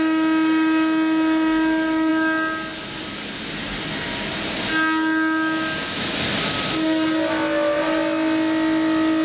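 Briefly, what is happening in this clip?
Ceramic milling cutter on a Starrag LX 251 cutting an Inconel turbine blade, throwing sparks.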